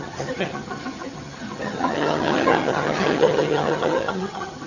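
Live audience laughing and chuckling, dying down toward the end.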